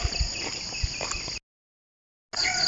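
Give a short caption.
Steady high chirring of insects in the roadside grass, with scattered soft clicks and thumps of footsteps and handling.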